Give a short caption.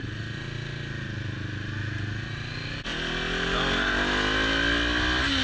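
Honda CB500F's parallel-twin accelerating hard.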